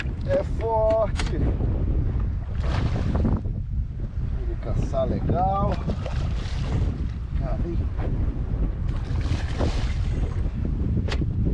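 Wind rumbling on the microphone, with a man's short calls twice and bursts of water splashing as a hooked snook thrashes at the surface beside the boat.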